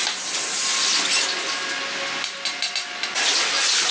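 Kitchen tap running into a metal sink as a cucumber is rinsed under the stream, with a few sharp clicks about two and a half seconds in.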